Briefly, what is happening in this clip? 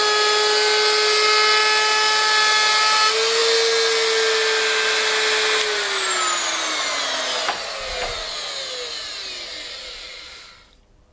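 Virutex FR156N laminate trimmer switched on with a click, spinning up to a steady high whine while trimming a board edge, its pitch stepping up slightly a couple of times.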